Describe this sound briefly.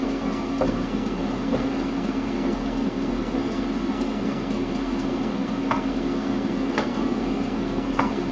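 Air fryer running with a steady fan hum. A few faint clicks come and go.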